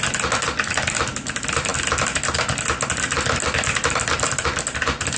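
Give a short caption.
Fast, continuous typing on a mechanical keyboard with clicky switches: a dense run of sharp key clicks with a few short pauses.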